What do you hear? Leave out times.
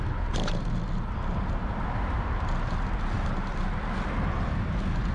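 Wind buffeting the microphone of a moving bicycle, mixed with passing car traffic: a steady rush of noise heavy in the low end.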